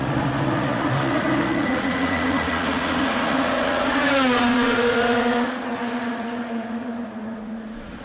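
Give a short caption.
Proton race cars passing at speed on a circuit straight, one after the other.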